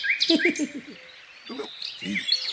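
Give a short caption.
Birds chirping in quick repeated short calls, with a few short, lower, falling animal calls in between.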